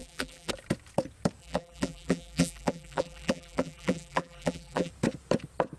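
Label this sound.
knife chopping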